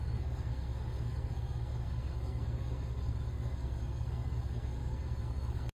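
Vehicle engine running, heard from inside a vehicle as a steady, loud, low rumble that cuts off abruptly near the end.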